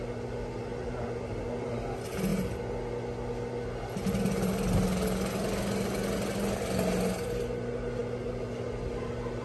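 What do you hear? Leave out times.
Juki industrial sewing machine stitching in short runs.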